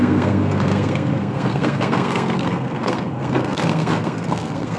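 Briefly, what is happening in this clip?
Plastic courier mailer bag crinkling as hands pull and tear at it, with a few sharp crackles.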